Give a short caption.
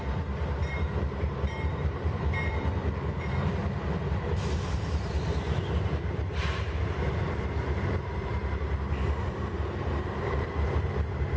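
Canadian Pacific diesel locomotives and loaded oil tank cars rolling slowly past, with a steady, loud low rumble. A thin, steady squeal runs through it, and there are scattered sharp clicks from the wheels on the rails.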